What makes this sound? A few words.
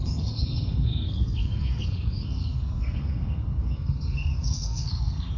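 birds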